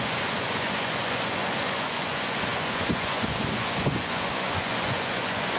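Storm-driven Lake Erie waves breaking and washing up a flooded shoreline and against a concrete break wall: a steady rush of surf. Strong wind buffets the microphone, with a few low gusts about halfway through.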